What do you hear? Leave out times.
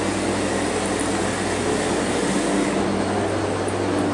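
Steady low machine hum with a buzz in it, loud and unchanging.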